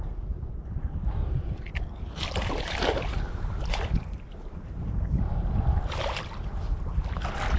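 Shallow seawater splashing in several short bursts as a caught fish is handled at the surface and put on a rope stringer, over a steady low rumble of wind on the microphone.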